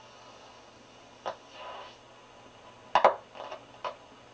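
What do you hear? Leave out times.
Grunow 1191 all-wave tube radio's speaker giving a string of short crackling bursts and brief snatches of station sound as the tuning dial is turned, over a low hiss.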